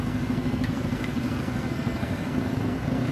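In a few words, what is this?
engine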